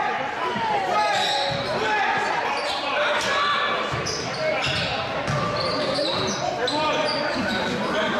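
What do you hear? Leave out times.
Basketball game sounds in a gymnasium: a ball bouncing on the hardwood court amid players' and onlookers' voices, echoing in the large hall.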